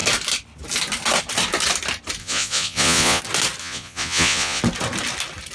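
Clear plastic shrink wrap on a cardboard box crinkling and crackling in irregular bursts as it is cut and pulled off.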